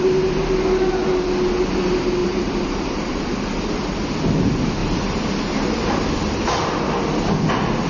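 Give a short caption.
Coach's diesel engine running as it drives up a ferry's steel loading ramp.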